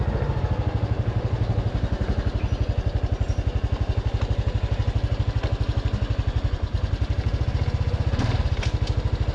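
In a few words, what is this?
motorcycle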